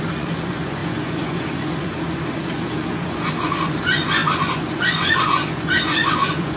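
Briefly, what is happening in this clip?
A steady hum.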